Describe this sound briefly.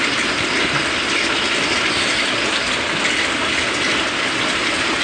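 Steady watery hiss as a phone camera is moved underwater among hornwort in a fish tank.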